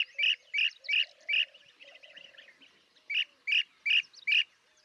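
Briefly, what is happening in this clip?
Blue-tailed bee-eater calling.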